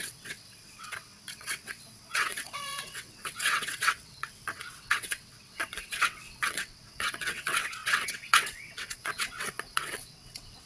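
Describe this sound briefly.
Chickens clucking, mixed with a metal spatula scraping and tapping the pan as leafy greens are stirred.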